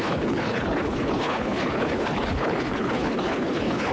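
A truck's engine running, a loud steady rumble.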